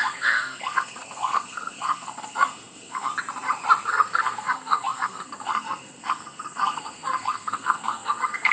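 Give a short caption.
White-breasted waterhen (ruak-ruak) calling.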